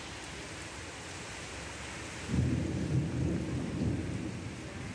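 Steady rain, with a low rumble of thunder starting about two and a half seconds in and rolling for roughly two seconds.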